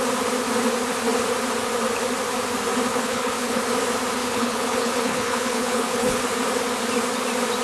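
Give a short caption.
Many honey bees buzzing together in a steady, even hum.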